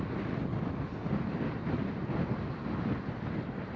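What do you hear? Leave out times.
Strong wind blowing across the microphone: a steady low rush that rises and falls a little with the gusts.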